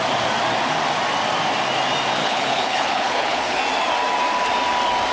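Ballpark crowd cheering and applauding steadily after a home run, a dense even roar of many voices and claps. A thin held tone, like a single whistle or voice, rises out of the crowd about three and a half seconds in.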